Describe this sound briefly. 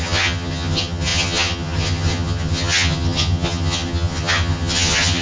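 Greased parchment paper crinkling and rustling in irregular bursts as hands press and stretch soft yeast dough out across it.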